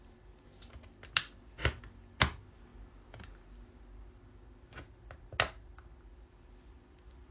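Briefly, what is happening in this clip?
Plastic pocket calculator clicking and snapping under the metal spikes of track-and-field spike shoes as weight presses and shifts on it. The sharp clicks come singly.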